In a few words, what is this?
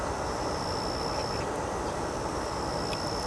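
jet airliner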